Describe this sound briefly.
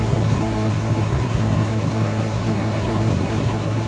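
Massey Ferguson 240 tractor's three-cylinder Perkins diesel engine running steadily under way, heard from the driver's seat beside the exhaust stack.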